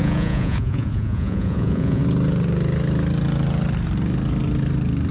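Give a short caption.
ATV engine running under way, its pitch rising and falling with the throttle, over a steady rushing noise.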